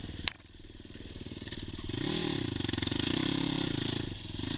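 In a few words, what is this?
ATV engine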